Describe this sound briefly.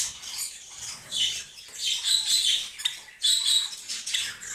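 Silver Java sparrow chirping: a long run of short, high twittering notes.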